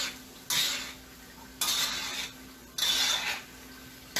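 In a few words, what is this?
simmering sauce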